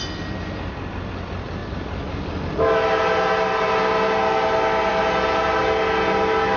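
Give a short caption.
CSX diesel locomotives on a light-engine power move, their engines rumbling throughout.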